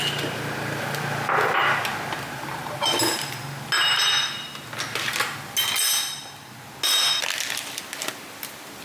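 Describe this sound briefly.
Ceramic cups and a saucer clinking and knocking against each other and a steel kitchen drawer as they are handled, with plastic coffee sachets rustling: a run of separate clinks, some ringing briefly.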